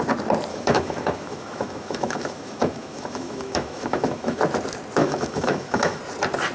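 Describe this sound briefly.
Plastic inner fender liner and wheel-arch trim being pushed and worked into place by gloved hands: irregular clicks, taps and rustles of plastic, a few sharper knocks among them.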